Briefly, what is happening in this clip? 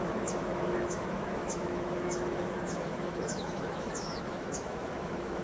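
Distant freight train passing: a low, steady rumble with a faint hum from its diesel locomotive.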